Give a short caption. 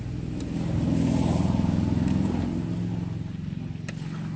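A motor vehicle's engine passing by.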